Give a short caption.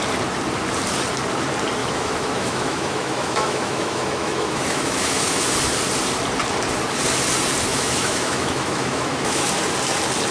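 Chicken deep-frying in a cauldron of hot oil: a steady sizzle.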